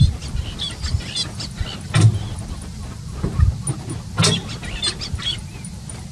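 Birds chirping in short, high notes, with a few low thumps and two sharp snaps; the loudest snap comes about two-thirds of the way in.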